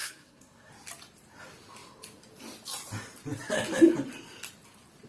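Men eating golgappe, crisp puris filled with spiced water: quiet crunching and scattered small clicks of hands on plates, with a short laugh about three and a half seconds in, the loudest moment.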